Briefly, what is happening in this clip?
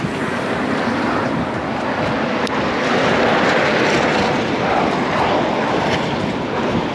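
Wind gusting over the microphone, a steady rushing that swells and fades, with choppy sea water below.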